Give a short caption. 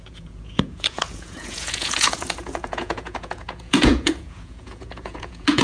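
Small hard bits of debris clicking and clattering as they are gathered up off a carpet by hand.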